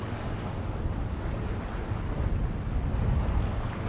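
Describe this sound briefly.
Wind buffeting the camera's microphone over open choppy water.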